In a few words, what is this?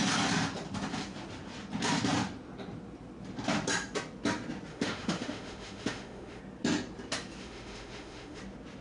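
knocks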